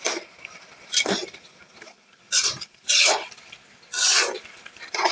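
A spatula scraping across a kadai while stirring a Malabar spinach and shrimp stir-fry: six short rasping strokes with quiet gaps between.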